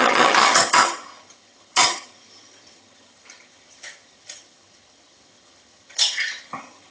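Tableware knocks as a raw egg is tapped and cracked over a ceramic rice bowl: a quick run of about six sharp knocks in the first second, one more knock about two seconds in, then a few lighter taps and a short cluster of clicks near the end.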